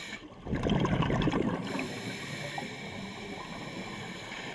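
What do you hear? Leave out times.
Scuba diver breathing through a demand regulator underwater.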